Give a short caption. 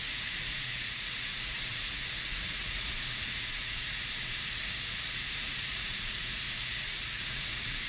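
Steady wind rush over the microphone of a Suzuki DR-Z dual-sport motorcycle riding at road speed on pavement, with the running gear low underneath.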